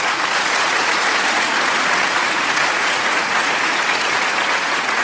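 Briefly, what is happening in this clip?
Audience applauding.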